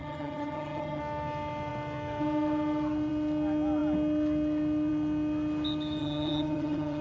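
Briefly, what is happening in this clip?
Several ship and boat horns sounding together in long, steady, overlapping blasts at different pitches.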